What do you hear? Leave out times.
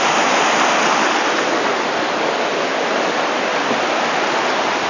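Mountain creek rushing over rocks and small rapids: a steady, unbroken wash of water noise.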